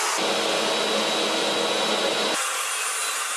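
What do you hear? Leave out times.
Two short knocks.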